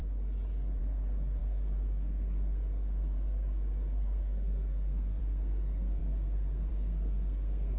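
Steady low rumble, like a machine running in the room, with a faint hiss near the start and again near the end.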